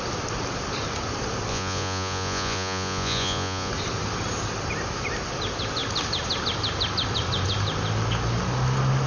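Wood-fired rocket stove burning with a steady low rumble that swells slightly near the end. About six seconds in, a bird gives a short rapid trill of about ten notes a second.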